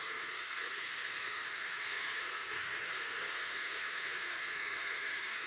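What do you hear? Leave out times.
Turbine engine of an ATR turboprop airliner running on the ground: a steady high whine over a loud rushing hiss.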